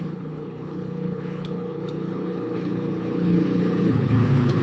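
A motor vehicle engine runs steadily in the background and grows louder toward the end. A few faint clicks come over it as the relay and overload protector are handled onto the compressor terminals.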